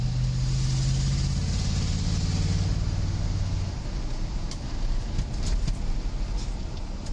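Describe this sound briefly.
Cab-interior sound of a 1982 Ford F-150 4x4 pickup driving: a steady low engine and exhaust drone over road noise.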